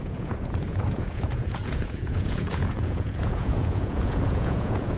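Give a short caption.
Mountain bike ridden fast down a rough downhill race trail, heard from a helmet camera: constant wind buffeting on the microphone with tyre noise on dirt and frequent sharp rattles and knocks from the bike over rocks and roots.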